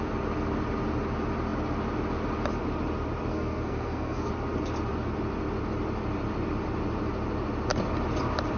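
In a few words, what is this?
engine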